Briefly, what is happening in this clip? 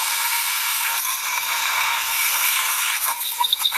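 Compressed-air blow gun blasting a steady loud hiss, clearing metal chips out of a freshly tapped head-stud hole.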